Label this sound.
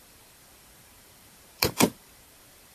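computer mouse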